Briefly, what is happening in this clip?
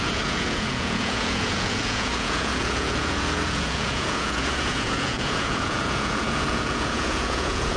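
Motorcycle engine running under way in city traffic, heard from the rider's seat, its pitch rising and falling with the throttle, with cars and trucks passing close by.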